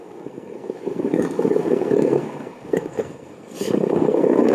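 Skateboard wheels rolling over rough, bumpy ground, a rumble with small clatters that swells twice.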